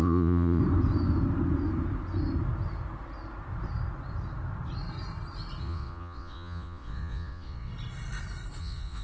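Small birds chirping outdoors: first a short chirp repeated about twice a second, then busier, more varied chirping. Under it runs a steady low rumble of outdoor noise, with a brief high hiss about two-thirds of the way through.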